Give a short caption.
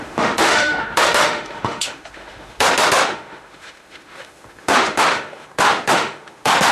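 Gunshots fired in a USPSA practical-shooting stage.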